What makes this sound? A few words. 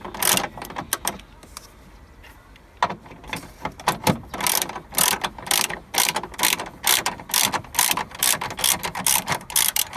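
ratchet wrench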